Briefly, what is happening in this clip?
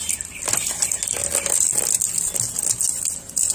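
Thin stream of water trickling and splattering onto a plastic toy tanker and wet ground, with scattered crackles and a steady high hiss.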